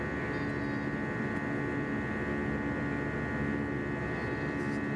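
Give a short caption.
Steady cabin drone of an Airbus A320-214 in flight, its CFM56 engines running evenly.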